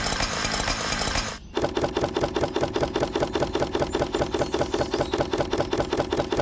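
A rapid, very regular rattling, about six beats a second. It starts about a second in and stops just before the end.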